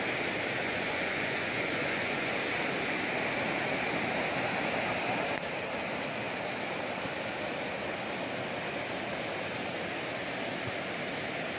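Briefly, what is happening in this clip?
Rushing water of a rocky stream and waterfall.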